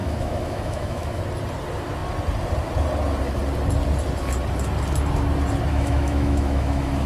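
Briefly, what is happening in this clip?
Steady low outdoor rumble with a faint hum.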